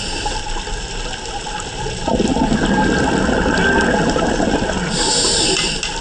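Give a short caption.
Underwater recording of a scuba diver's breathing.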